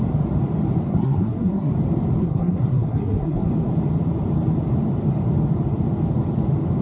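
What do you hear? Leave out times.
Steady cabin noise inside a Boeing 777-200 airliner in flight: a constant low drone of the jet engines and rushing air that does not change.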